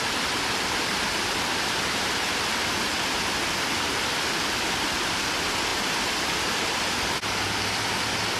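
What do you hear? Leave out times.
Steady rushing of water pouring over a low spillway into a pond.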